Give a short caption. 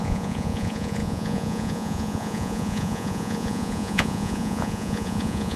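Mercedes 350 GD's OM603 turbodiesel straight-six idling steadily, heard close up in the engine bay.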